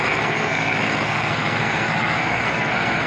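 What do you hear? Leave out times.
Diesel engine of an Escorts hydraulic mobile crane running steadily while it lifts and carries a heavy load.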